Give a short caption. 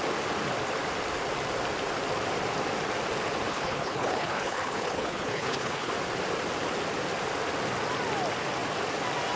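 A few light, sharp clicks of pearls being handled.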